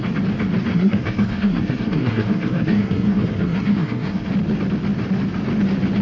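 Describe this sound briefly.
Steam locomotive running fast, with a quick, even beat over a steady low rumble.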